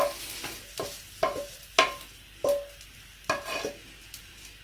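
Spatula scraping and tapping cooked vegetables out of a frying pan onto a plate: a string of sharp taps, roughly two a second, each with a short ring from the pan.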